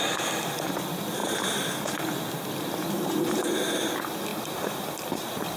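Footsteps on a dirt forest trail: irregular soft crunches and ticks of boots on twigs and litter, over a steady low hiss.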